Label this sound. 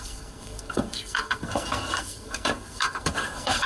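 cooking spoon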